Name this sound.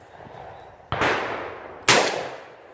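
shotgun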